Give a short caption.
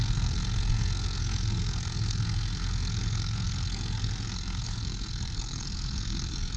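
1999 Ford F-250 Super Duty's 7.3-litre Power Stroke turbo-diesel V8 idling steadily.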